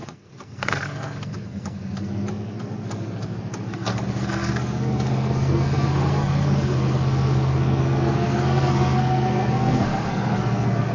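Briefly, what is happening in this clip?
A Dodge Ram 1500's 5.9-litre Magnum V8 running at light throttle, heard from inside the cab as the truck is driven slowly.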